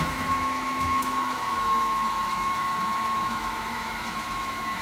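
Robot vacuum cleaner running with a steady whining motor hum; its lower hum drops slightly in pitch under two seconds in.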